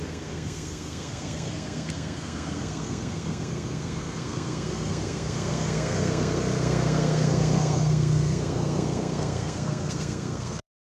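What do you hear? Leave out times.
Steady outdoor rumble and hiss with a low hum.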